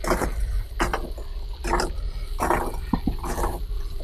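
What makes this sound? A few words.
footsteps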